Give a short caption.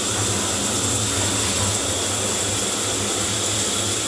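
Shower water running steadily, an even hiss of spray with a low hum underneath.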